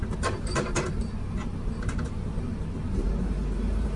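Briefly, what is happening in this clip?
Komatsu PC210 excavator's diesel engine running, heard from inside the cab.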